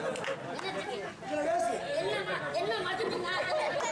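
Speech: actors' stage dialogue through the microphones, with more than one voice.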